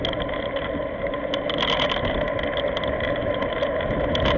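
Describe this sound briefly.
Mountain bike rolling over a gravel track, heard through a handlebar-mounted camera: a steady hum and rumble of tyres and wind with frequent sharp clicks and rattles from the gravel and the bike. It grows louder.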